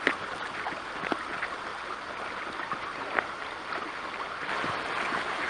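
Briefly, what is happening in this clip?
A small river running past thin shore ice and slush, a steady faint rush of flowing water.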